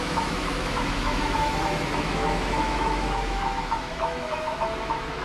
Trenčín-Kubrica, Slovenská republika - Scary Tale
Haunted by an aching fairy-tale broadcasted through the one street of the allegedly quaint hamlet, I find shelter at the local drinking den. Occasional villagers stopping by appear to confirm the premise’s role as a haven, where an ostensibly permanent special offer of Borovička for 40 cents is promising relief.
Trencin-Kubrica, Slovakia, 7 December 2013